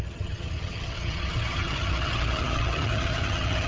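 A vehicle engine running steadily with a deep rumble and a hissy noise over it, slowly growing louder.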